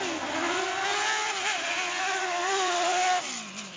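Autocross race car engine at high revs on a dirt track. Its pitch climbs in the first second and holds high, then falls away near the end.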